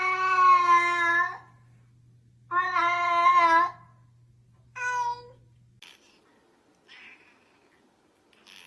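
A cat meowing loudly three times over a steady low hum: two long, drawn-out meows held at a steady pitch, then a short, higher one.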